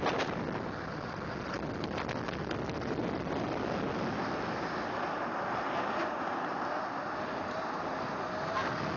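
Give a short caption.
Steady rushing noise of wind on the microphone and tyres on asphalt while riding along on a bicycle.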